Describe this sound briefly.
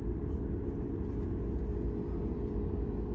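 Steady low rumble and hiss of cabin noise inside a Boeing 737-8 MAX airliner, holding an even level throughout.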